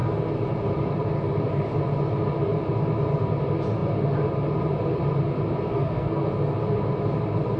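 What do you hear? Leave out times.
A running machine's steady hum, level throughout.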